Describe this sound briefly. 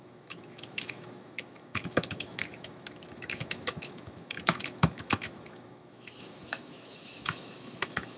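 Typing on a computer keyboard: uneven bursts of rapid keystrokes with short pauses between them.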